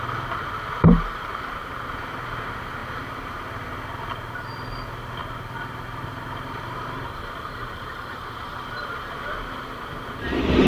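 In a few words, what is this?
motorcycle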